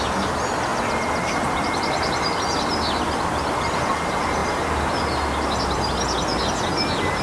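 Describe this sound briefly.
Birdsong from the trees around the marina: many small birds chirping and singing throughout, over a steady low background rumble.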